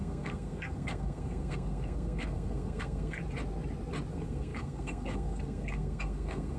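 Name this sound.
eating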